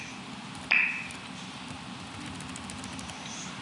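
Two short pops with a brief ring, one right at the start and one about a second in: a Mac laptop's volume-key feedback sound as the sound is turned down. Then faint steady room noise.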